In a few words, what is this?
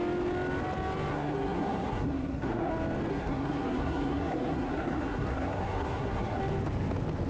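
race car engine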